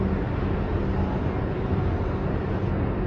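Paint spray gun hissing steadily over the hum of the air compressor feeding it, as a car body is sprayed.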